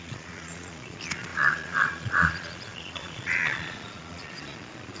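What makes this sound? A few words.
crow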